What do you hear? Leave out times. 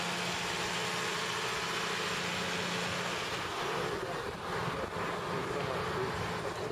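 New Holland TM120 tractor's diesel engine running as the tractor rolls slowly past close by, with a steady low hum.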